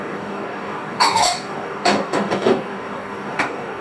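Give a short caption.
Microwave oven running with a steady hum while heating a cup of water, broken by several sharp clinks and rattles.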